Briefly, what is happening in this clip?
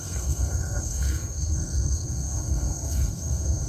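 Steady high-pitched chorus of insects, with low wind rumble on the microphone.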